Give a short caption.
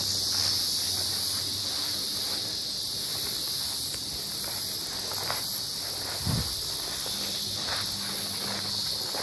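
Steady, high-pitched chorus of insects, with scattered footsteps and rustling as someone walks through tall weeds.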